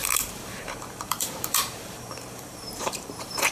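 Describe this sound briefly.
Snow crab leg shell bitten and cracked between the teeth, with chewing.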